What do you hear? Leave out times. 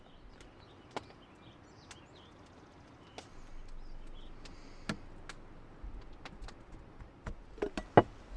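Scattered clicks and knocks of camp coffee gear being handled: stainless mugs, lids and a Jetboil cup set down and picked up, with a few faint high chirps in between.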